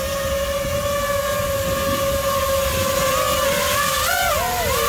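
FPV drone's motors and propellers whining at a steady pitch, then swinging up and down in pitch near the end as the throttle is worked.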